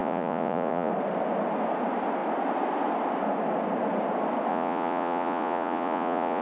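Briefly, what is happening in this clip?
Wind buffeting the microphone with a low, uneven rumble.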